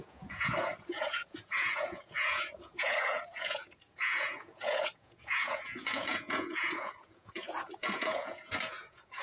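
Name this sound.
milking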